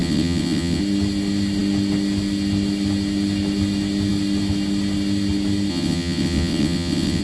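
Washing machine drum motor running, turning the drum through the wash with a steady hum and whine, then cutting out suddenly near the end as the drum stops at the end of a tumble.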